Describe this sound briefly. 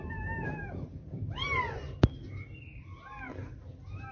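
Young kittens mewing over and over in short, rising-and-falling cries.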